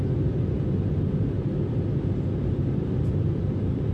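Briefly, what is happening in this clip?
Steady airliner cabin noise in cruise: turbofan engines and rushing airflow heard from inside the cabin, a low, even rumble with a faint steady hum on top.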